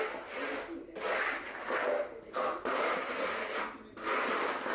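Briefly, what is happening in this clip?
Steel trowel scraping across a concrete floor as it spreads a wet microcement coating, in repeated sweeping strokes with short breaks between them.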